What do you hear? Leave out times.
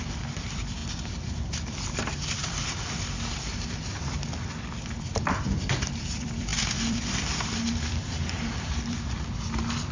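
Hands crushing and crumbling chunks of pink baking soda into loose powder.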